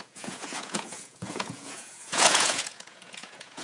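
Crumpled brown packing paper rustling and crinkling as a hand pushes it aside inside a cardboard shipping box, in irregular bursts with the loudest a little past halfway.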